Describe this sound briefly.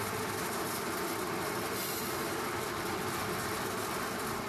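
Butcher's meat bandsaw running steadily while cutting a lamb forequarter through meat and bone into chops.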